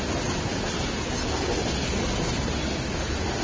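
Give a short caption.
Freight train of loaded tank cars rolling past close by, a steady rumble of steel wheels on the rails.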